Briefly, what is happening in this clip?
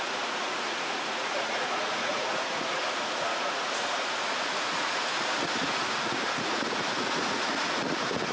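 Heavy rain pouring steadily onto the station tracks and roofs.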